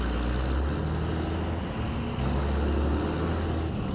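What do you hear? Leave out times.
Peterbilt cabover truck's Caterpillar diesel running at a standstill.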